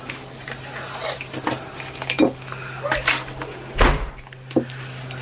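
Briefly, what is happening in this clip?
Handling noises from taping a china teacup onto its saucer: a scatter of light taps and knocks of porcelain and a roll of masking tape against the table.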